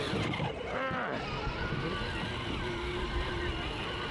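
Electric motor and gearbox of a Mack ride-on toy truck whining steadily as it drives on asphalt, with a brief high call about half a second in.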